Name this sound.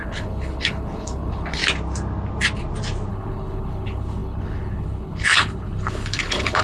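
rock scraping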